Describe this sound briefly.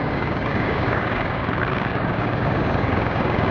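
Mil Mi-24 attack helicopter flying overhead.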